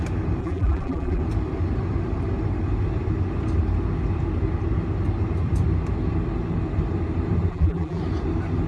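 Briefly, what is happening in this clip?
Cabin noise of a Boeing 747-400 rolling out and slowing on the runway after touchdown, spoilers up: a steady low rumble from the engines and the wheels on the runway, with a few faint clicks.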